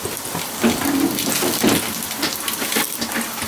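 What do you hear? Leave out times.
Small red sausages sizzling in oil in a frying pan and being turned with chopsticks.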